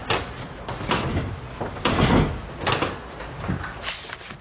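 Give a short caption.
Footsteps on a hard floor and a string of irregular soft knocks and clunks as things are handled at a wooden desk.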